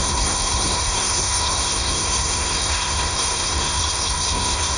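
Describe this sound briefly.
Airbrush spraying paint.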